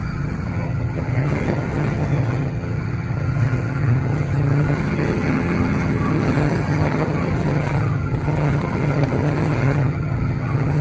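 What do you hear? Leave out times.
Can-Am Commander side-by-side's Rotax V-twin engine running under way, its pitch rising and falling with the throttle several times.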